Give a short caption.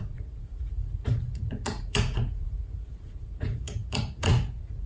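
Turbo decoder pick working inside a JUWEL 4x4 double-bit safe lock.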